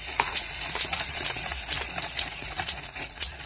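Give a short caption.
Battery-powered toy puppy walking.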